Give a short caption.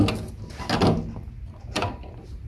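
Handling noises at an industrial sewing machine, made as the fabric and the machine's parts are moved by hand.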